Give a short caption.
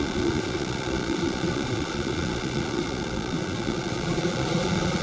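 Wind tunnel fan running steadily: a constant rushing of air with a low hum and a few faint steady tones.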